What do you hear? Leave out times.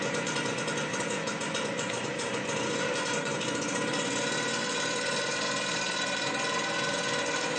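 Piaggio Ape Calessino three-wheeler's small engine running steadily at low revs as it drives slowly.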